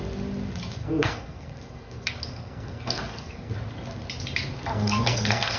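Hot oil sizzling in a wok around whole eggs in their shells, with sharp spattering pops now and then; the crackle grows denser and louder about four and a half seconds in, as the eggs are turned with a metal spoon.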